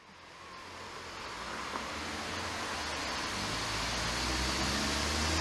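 Narrow-gauge steam tank locomotive 99 1781-6 approaching slowly along the station track. A low rumble and hiss fade in and grow steadily louder.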